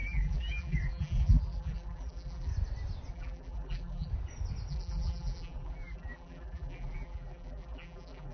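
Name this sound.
wind, birds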